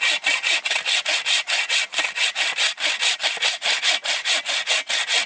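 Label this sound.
hand saw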